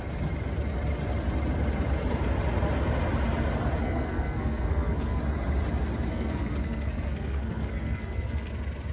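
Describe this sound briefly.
Slow-moving train coaches rolling past.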